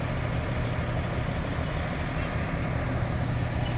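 Fire engine's diesel engine running steadily, a low even hum.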